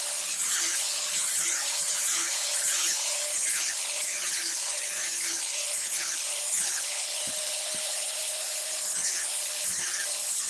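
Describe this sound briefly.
Handheld electric angle grinder with an abrasive disc grinding and sanding a block of dark hardwood, running without a break. The motor's whine wavers slightly up and down as the disc is pressed into and eased off the wood, over a steady hiss of abrasion.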